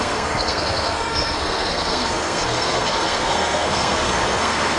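Rural outdoor ambience: a steady wash of background noise with small birds chirping in several short, rapid trills during the first few seconds.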